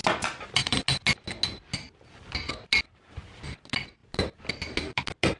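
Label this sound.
hammer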